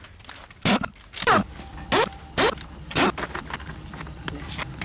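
Cordless impact wrench fired in about five short bursts, its motor whirring up and down and rattling as it loosens the bolts of the motorcycle's crash cage, followed by a few light clicks of metal parts being handled.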